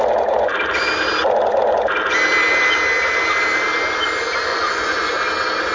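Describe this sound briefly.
Amewi G704E radio-controlled model excavator running.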